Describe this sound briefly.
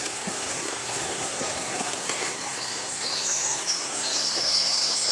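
Shallow forest stream running steadily over stones.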